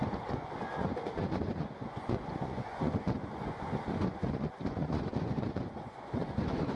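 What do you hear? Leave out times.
Passenger train running, heard from on board: a steady loud rumble with irregular rattling from the coach's wheels on the track.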